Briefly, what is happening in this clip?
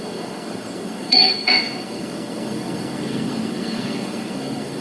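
A whiskey tasting glass set down on a counter.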